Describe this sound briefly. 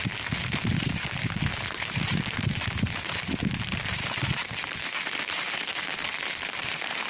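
Rain falling steadily, a dense patter of drops on surfaces.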